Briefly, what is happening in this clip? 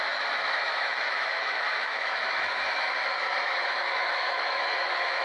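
Spirit box radio scanning and giving out a loud, steady hiss of static through its small speaker.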